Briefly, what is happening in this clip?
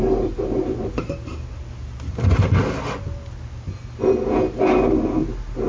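Soft, irregular rubbing and scratching from a handheld phone camera being moved around.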